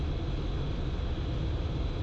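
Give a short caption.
BMW M8 Competition at autobahn speed: a steady rush of wind and road noise.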